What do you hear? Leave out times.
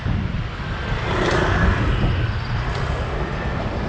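Wind buffeting the microphone of a moving bicycle, with a motor vehicle passing.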